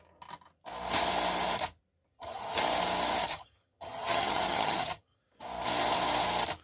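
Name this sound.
toy train car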